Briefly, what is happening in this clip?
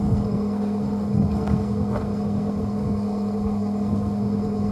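A steady hum of a few fixed pitches, starting abruptly and holding unchanged.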